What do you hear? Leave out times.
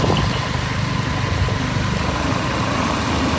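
A two-wheeler's engine running steadily while riding, with wind rushing over the microphone.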